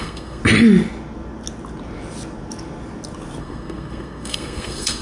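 A short throat-clear about a second in, with a falling pitch, followed by quiet mouth sounds of chewing candy, with faint clicks and one sharp click near the end.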